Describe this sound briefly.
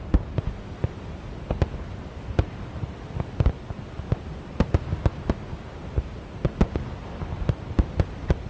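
Fireworks display in full barrage.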